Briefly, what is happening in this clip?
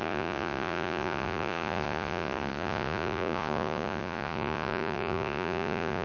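Toyota 4WD pickup driving along a muddy dirt track, heard from the back of the truck: a steady engine note that rises and falls slowly under a constant rush of road and wind noise.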